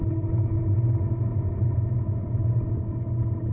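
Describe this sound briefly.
A car being driven: steady low road and engine rumble.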